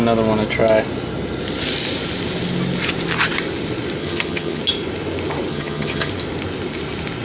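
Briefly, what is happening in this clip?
Scattered rustles and clicks of a breading bag and bowl as fish pieces are coated.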